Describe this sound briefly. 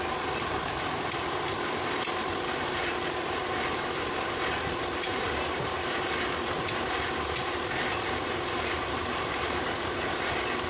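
Steady mechanical drone holding a few steady tones, with scattered light clicks and scrapes of a utility knife cutting into thin bamboo.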